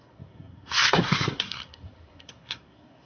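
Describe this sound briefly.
Two Beyblade Burst tops launched one after the other into a plastic stadium.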